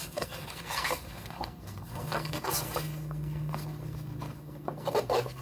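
Paper rustling and brushing as the pages of a book are handled, in a string of short scraping strokes.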